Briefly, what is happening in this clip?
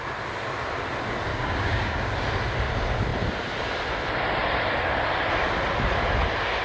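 Jet engines of a Boeing 737-700 (CFM56-7B turbofans) running loud as the airliner rolls along the runway past the listener, a deep rumble with a broad rushing noise.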